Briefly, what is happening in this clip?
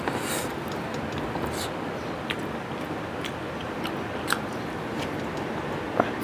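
Close-up eating sounds from someone eating rice and chicken curry by hand: small wet clicks and lip smacks from chewing, over a steady low hiss. A few short breathy hisses are drawn in against the chilli heat, which the eater calls very spicy.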